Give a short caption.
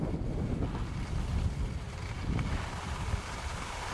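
Wind buffeting the camera's microphone while skiing downhill at speed, a steady low rumble, with the hiss of skis sliding over soft spring snow.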